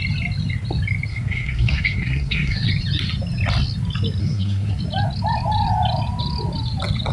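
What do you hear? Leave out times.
Birds chirping and calling in quick, busy bursts.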